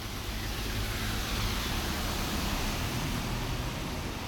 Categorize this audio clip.
Sound effects > Vehicles